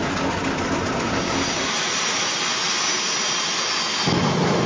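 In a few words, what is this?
steam engine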